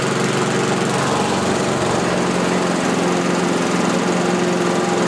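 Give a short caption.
Mountfield SP53 self-propelled lawnmower's petrol engine running steadily at constant speed, just started after standing unused for three years and burning off white smoke.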